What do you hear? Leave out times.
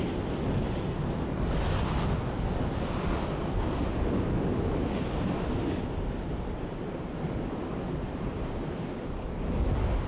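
Sea surf washing against a rocky shore in repeated swells, with wind buffeting the microphone.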